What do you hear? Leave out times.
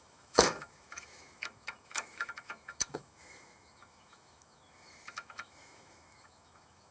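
Metal wrenches clicking and clinking against the hydraulic hose fittings while a loader hose is loosened and disconnected: scattered single clicks.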